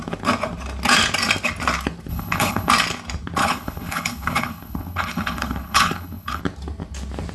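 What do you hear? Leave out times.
Lumps of calcium carbide clinking and rattling against metal as a few are handled and put into the carbide lamp's chamber. The clicks come irregularly.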